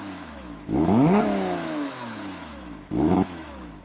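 Porsche Boxster RS60 Spyder's 3.4-litre flat-six revving through its sports exhaust: a sharp rev about a second in that falls back toward idle, then a shorter throttle blip about three seconds in.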